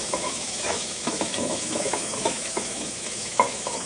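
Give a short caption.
Sausage sizzling as it fries in its own rendered fat in a pot, with a steady hiss. A utensil knocks and scrapes against the pot at irregular moments as the sausage is stirred.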